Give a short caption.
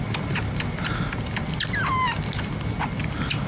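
Kittens suckling milk from a feeding bottle.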